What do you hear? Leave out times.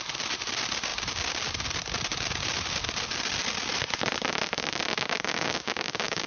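Zeus Orion Fountain, a ground fountain firework, burning with a steady rushing hiss of sparks and dense crackling.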